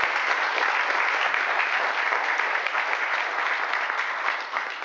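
Audience applauding at the end of a talk, dying away near the end.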